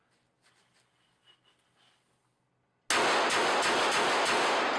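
A Kimber 1911 .45 ACP pistol fires a rapid string of shots. They start suddenly about three seconds in, after a few faint clicks, and come fast enough to run together into one loud continuous blast.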